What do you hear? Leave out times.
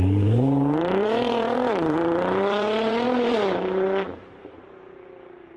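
Nissan GT-R R35's twin-turbo V6 with a Titan aftermarket exhaust, loud under hard acceleration: the engine note climbs in pitch, dips briefly at each of several quick upshifts and climbs again.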